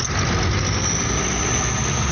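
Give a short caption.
Diesel engines of heavy cargo trucks running steadily close by, a low rumble with a faint high whine that comes and goes.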